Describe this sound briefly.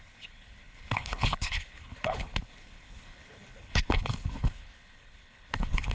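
Metal carabiners on a chest harness clinking and knocking together close up, in short irregular bursts, with low thumps of handling.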